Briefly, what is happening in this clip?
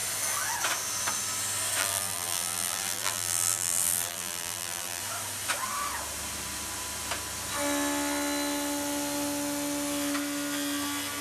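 Intorex CRM rotary CNC wood lathe turning wooden workpieces, giving a steady cutting noise.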